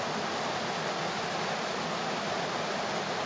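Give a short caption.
Mountain stream tumbling over rocks in small waterfalls: a steady, even rush of falling and splashing water.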